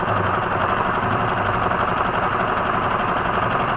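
Portable electric sewing machine running steadily, its needle stitching through fabric at a fast, even rate.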